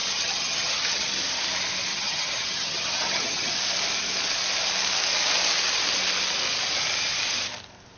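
Chemical Guys hose-end foam gun spraying soapy water onto a car's hood: a steady hiss of spray that cuts off sharply near the end. The sprayer is set for the most soap, laying down a pre-wash layer of suds.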